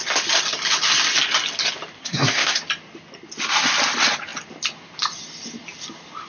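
Paper food wrapper being crumpled and crinkled: a long crackling rustle for the first two seconds, then two shorter bursts about two and a half and four seconds in, with scattered small clicks after.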